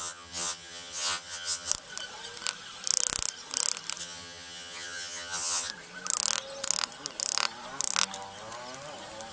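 Wood chisel pared by hand into a teak blank: a series of short, crisp cutting strokes at irregular intervals as shavings curl off.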